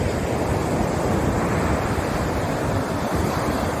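Sea surf breaking and washing up a sandy beach, a steady rush of waves, with wind rumbling on the microphone.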